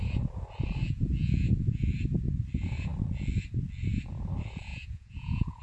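A bird calling in a quick series of short, harsh notes, about two a second, over a loud low rumble.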